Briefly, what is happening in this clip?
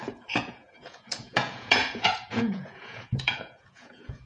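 Knives and forks clinking and scraping on dinner plates during a meal, an irregular run of short clicks and knocks.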